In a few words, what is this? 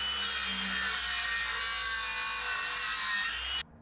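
power tool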